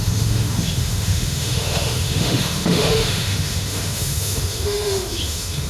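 Water splashing lightly in a plastic tub as a young macaque paddles its hand in it, with two sharp clicks and a few faint gliding calls.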